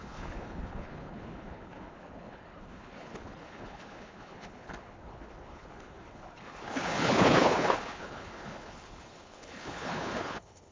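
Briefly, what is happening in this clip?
Small waves washing onto a sandy beach.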